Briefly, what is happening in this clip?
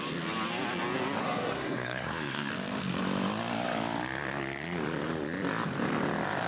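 Several motocross dirt bikes racing past on a dirt track, their engines revving up and falling back again and again through the gears.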